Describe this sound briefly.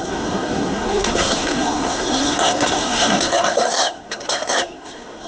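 Steel vessels and a ladle clinking and knocking against a steel cooking pot as rice is tipped into the boiling water, with the pot bubbling underneath.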